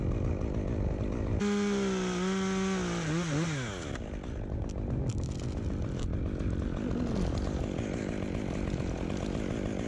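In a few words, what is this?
chainsaw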